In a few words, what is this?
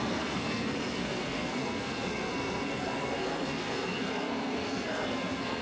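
steam train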